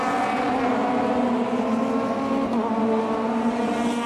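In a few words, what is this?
race car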